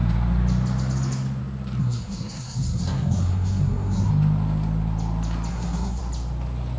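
A low engine hum that breaks off for a moment about two and a half seconds in and fades away near the end, with short quick bird chirps over it several times.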